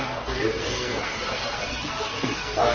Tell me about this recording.
Into a sad bakery pastry, an old client is discussing with the old baker. It's the local market day. The baker looks so sad that Droopy character is a joker beside to this old man.